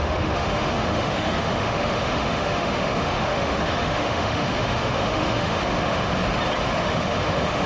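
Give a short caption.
A 25 hp AquaMaster floating fountain spraying, heard as a steady rushing hiss of its water jets falling back onto the lake surface.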